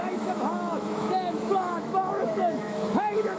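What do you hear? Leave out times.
A pack of Rotax Max 125 single-cylinder two-stroke kart engines racing. Their pitch keeps rising and falling as the karts accelerate out of the corners and lift off into them.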